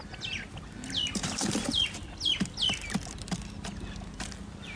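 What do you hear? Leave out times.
Quail pecking grain and stepping about on a cardboard box trap: many small irregular taps and clicks, with now and then a short high falling chirp.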